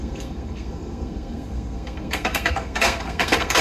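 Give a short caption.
Small clicks and taps from hands working on a microwave's plastic control panel and circuit board: a few faint clicks.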